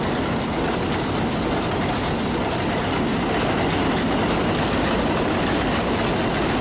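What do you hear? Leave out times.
New York City Subway 7 line train running along the track, wheels clattering on the rails with faint wheel squeal.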